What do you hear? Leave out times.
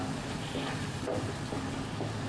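Masala of onion, ginger-garlic paste and freshly added tomato purée sizzling in a non-stick kadai while a wooden spatula stirs it, with irregular scrapes and knocks of the spatula against the pan.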